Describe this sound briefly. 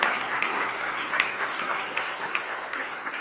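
Audience applauding, with individual claps heard in the mass.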